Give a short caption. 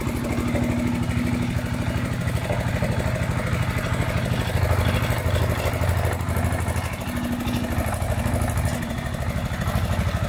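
Mini four-wheel-drive tractor with a front loader, its small engine running steadily as it is driven about.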